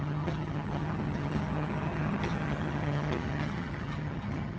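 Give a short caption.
Pakistan Railways passenger coaches rolling slowly past close by, wheels clicking over the rail joints in a steady clickety-clack over a low hum.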